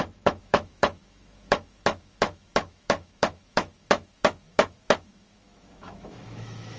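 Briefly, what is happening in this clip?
Claw hammer tapping small nails into brass hinges on a wooden binder spine: a quick run of light strikes.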